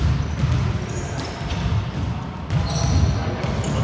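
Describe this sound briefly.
Basketball play on a wooden court: a ball bouncing and feet landing on the floor, with repeated short, high sneaker squeaks and players' voices.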